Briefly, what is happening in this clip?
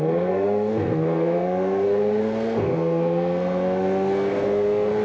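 Volkswagen Golf 7.5R's turbocharged 2.0-litre four-cylinder with a custom exhaust under full-throttle acceleration, heard from inside the cabin.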